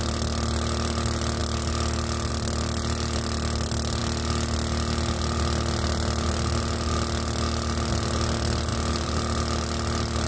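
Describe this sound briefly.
Small boat motor running steadily as a flat-bottom jon boat travels.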